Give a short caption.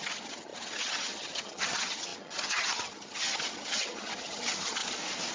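Thin clear plastic bag crinkling and rustling as hands pull it open and work a folded tank top out of it, a continuous crackle with a few short breaks.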